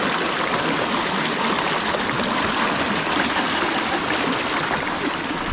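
Steady rush of a shallow, volcanically heated river flowing over rocks.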